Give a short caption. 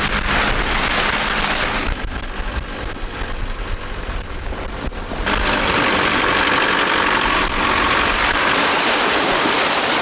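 Engine of a homemade trophy-raid off-road car running hard while it drives fast, its pitch stepping up and down with throttle and gear changes, mixed with wind on the microphone and tyre noise over wet mud.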